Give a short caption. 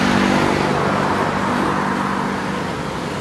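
Street traffic: motor-vehicle engines running and passing close by, with road noise whose pitch rises and falls.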